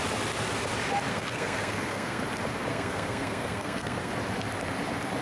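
Steady rushing of a mountain river, with a few faint crackles from a campfire.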